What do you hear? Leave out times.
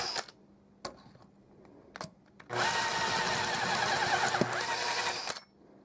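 Electric drill with a 5.5 mm twist bit cutting clearance holes through a thin-walled aluminium leg tube.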